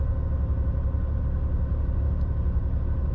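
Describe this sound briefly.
Semi truck driving at a steady pace: its engine and road noise run as a constant low rumble, with a few steady tones higher up.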